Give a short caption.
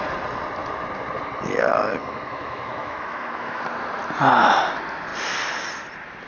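Steady wind and road noise from a motorcycle on the move, with two short vocal sounds from the riders.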